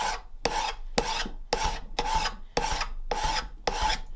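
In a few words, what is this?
metal file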